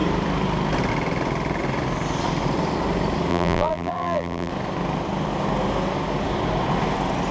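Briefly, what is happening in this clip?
Go-kart engines running on the track in a steady drone of several karts.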